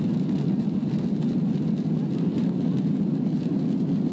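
Boeing 737-800 jet engines at takeoff thrust, together with the rumble of the wheels on the runway during the takeoff roll, heard from inside the cabin as a loud, steady, low roar.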